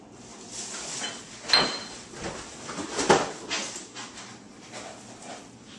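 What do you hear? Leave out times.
Plastic garbage bags rustling as they are shifted and handled, with several sharp knocks and clinks.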